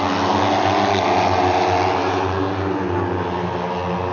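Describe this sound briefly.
A group of J-GP3 racing motorcycles, 250cc four-stroke singles, running past together with several engine notes at once.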